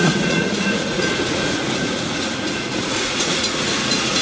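Steel wheels of a pedal-powered rail bike rolling along railroad track, a steady noise.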